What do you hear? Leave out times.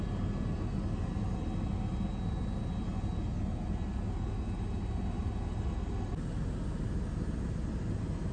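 Helicopter engine and rotors running in flight, heard from inside the cabin as a steady, loud drone.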